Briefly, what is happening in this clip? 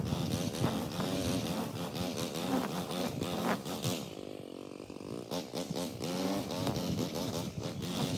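Zero-turn lawn mower engine running.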